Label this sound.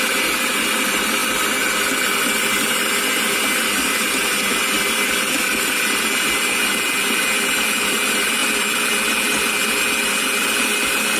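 stand mixer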